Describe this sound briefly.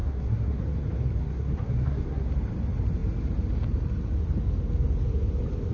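Steady low rumble of outdoor street ambience, with a few faint knocks.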